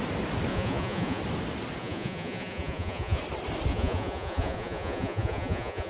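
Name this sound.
sea waves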